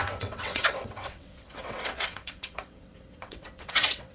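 Cables and wiring rustling and scraping as they are worked and pulled through a scooter's front end, with scattered small clicks and taps; a brief louder scrape comes near the end.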